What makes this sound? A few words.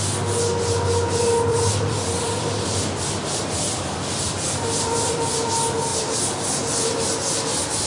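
chalkboard eraser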